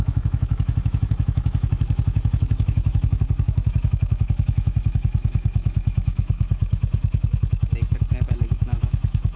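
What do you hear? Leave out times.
Honda CB350 RS's air-cooled single-cylinder engine idling steadily through its stock exhaust, an even, rapid beat of firing pulses.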